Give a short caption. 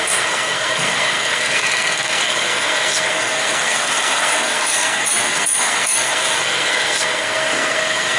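Metal lathe running with a steady hum, with scattered clinks of metal parts being handled.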